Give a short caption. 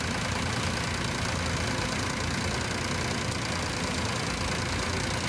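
Fordson Dexta tractor's three-cylinder diesel engine running steadily as the tractor pulls a mounted plough through stubble, with a diesel knock.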